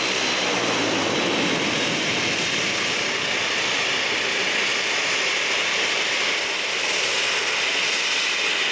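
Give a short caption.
Bombardier Q400's Pratt & Whitney PW150A turboprop engines running at taxi power: a propeller drone with a steady high-pitched turbine whine.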